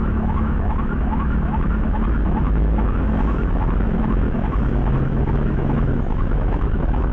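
Emergency siren sounding in rapid, repeated rising sweeps, about three a second, over a heavy engine and road rumble.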